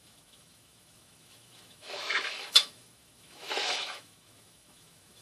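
Metal spoon scooping and spreading chocolate mousse in a stainless-steel cake ring: two short wet scraping swishes, with one sharp clink of the spoon against metal between them.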